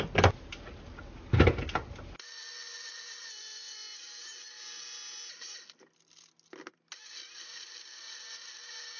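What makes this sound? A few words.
blender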